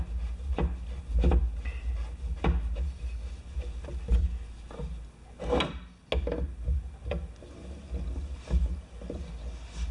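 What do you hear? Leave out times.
Threading a brass unloader fitting into an Annovi Reverberi pressure-washer pump head and fitting a combination wrench to it.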